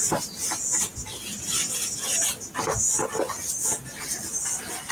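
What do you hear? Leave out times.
Paintbrush scrubbing paint back and forth across a paper journal page: repeated scratchy strokes, with a few sharp taps in between.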